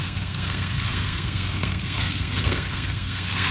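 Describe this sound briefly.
Soapy sponges loaded with cleaning paste, dish soap and Comet powder being squeezed and worked by gloved hands, the wet foam and paste making a continuous squishing noise that swells and eases, with three short sharp clicks.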